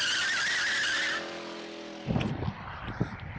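Car tyres screeching in a sustained squeal for about a second and a half, followed by a short pitched tone that fades. About two seconds in, this gives way to wind buffeting the microphone outdoors.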